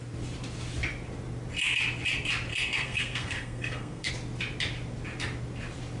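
One-handed bar clamps being squeezed tight around a rope-wrapped post. A quick run of sharp plastic clicks comes about one and a half seconds in, then a few scattered clicks, over a steady low hum.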